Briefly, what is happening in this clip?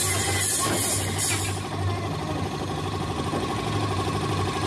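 An engine running steadily at a low, even speed.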